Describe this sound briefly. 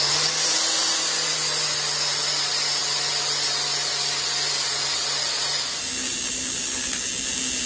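TIG welding arc hissing steadily over a low hum from the bead roller's slow, gear-reduced DC motor turning the tube in a lathe chuck.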